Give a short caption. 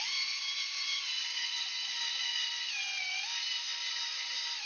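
Electric drill spinning a foam polishing pad, buffing polishing compound into a glossy plastic laptop lid.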